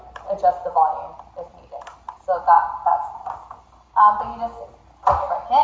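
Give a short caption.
A woman talking, with a few sharp plastic clicks as a baby walker's toy steering wheel is handled and fitted back onto the walker tray.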